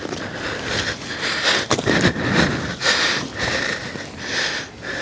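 A person breathing hard and sniffing close to the microphone in short, regular puffs, with one sharp knock about one and a half seconds in.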